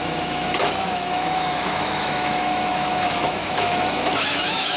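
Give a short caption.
Brute Force 14-24 firewood processor running, its engine and hydraulics giving a steady wavering whine with a couple of sharp knocks.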